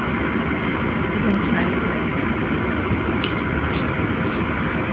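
Loud, steady rushing noise with no clear pitch.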